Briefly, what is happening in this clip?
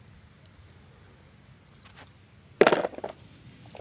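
A hand splashing in shallow ditch water while picking field snails.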